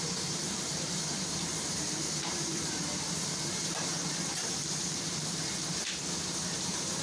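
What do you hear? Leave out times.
Food sizzling as it fries, a steady hiss over a constant low hum, with scattered sharp clicks and taps.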